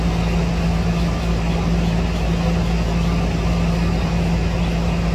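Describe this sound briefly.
A steady low machine hum with one constant drone note that never changes for the whole stretch.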